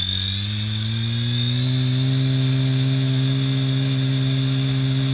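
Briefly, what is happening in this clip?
Small toy quadcopter's micro motors and propellers whirring.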